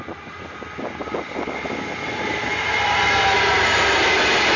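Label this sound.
freight train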